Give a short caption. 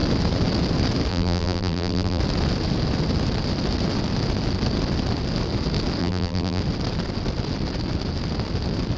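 Mooney single-engine airplane's piston engine and propeller running steadily, heard from a camera mounted outside on the tail, mixed with heavy wind noise from the airflow over the microphone.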